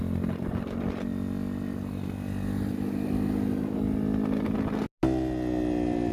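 Honda CRF230F's single-cylinder four-stroke engine running steadily under way on the road, with a brief dropout near the end after which it carries on at a slightly different pitch.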